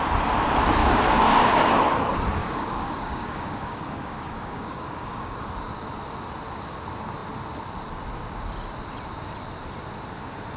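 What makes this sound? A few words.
vehicle, train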